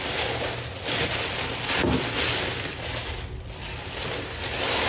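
Tissue paper and paper wrapping rustling and crinkling as hands pull them out of a cardboard shoe box, with one sharp tap about two seconds in.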